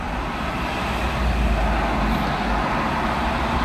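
Low, steady motor-vehicle rumble with an even traffic hiss, swelling slightly in the middle and then easing.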